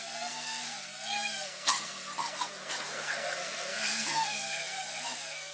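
Small FPV drone's motors and propellers whining, the pitch rising and falling with the throttle as it manoeuvres, with a few short knocks along the way.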